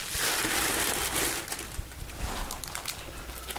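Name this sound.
card pack wrapper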